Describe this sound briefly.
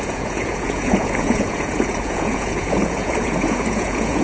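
Water rippling and lapping along the hull of a canoe moving through the water, a steady trickling wash.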